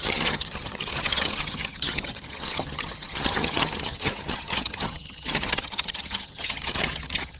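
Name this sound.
plastic packaging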